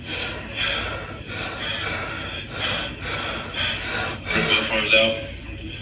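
A run of deep, audible breaths, in and out about once a second, taken on the instruction to breathe five times.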